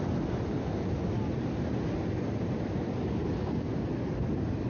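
Sea surf breaking and washing over shoreline rocks: a steady rushing noise.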